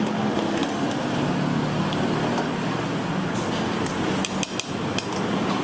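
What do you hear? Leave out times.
Food-stall kitchen clatter: scattered knocks and clinks of a cleaver on a wooden block, and a metal strainer and plates against steel pots, as greens are blanched and served.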